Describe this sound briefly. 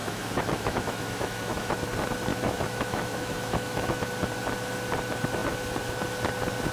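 Motorboat engine running steadily at towing speed, over the rush of water churning in its wake and wind buffeting the microphone.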